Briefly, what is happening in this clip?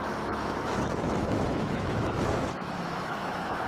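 Go-kart motor heard onboard at racing speed, running loud, its pitch rising and falling again and again with the throttle through the corners, over a steady rushing noise.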